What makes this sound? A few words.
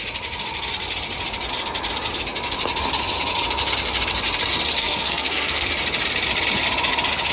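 model steam locomotive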